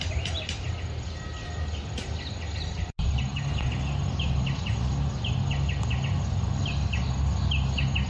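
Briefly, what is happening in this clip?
Outdoor ambience of many rapid high chirps from birds and insects over a low rumble, faint overall.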